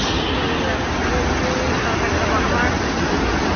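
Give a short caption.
Steady rush of water jetted up the FlowRider surf simulator's sheet wave.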